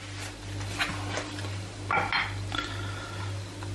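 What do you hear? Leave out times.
Ceramic ramekins knocking and clinking against a ceramic serving plate as they are set down and moved about. There are sharp knocks, each with a brief ring.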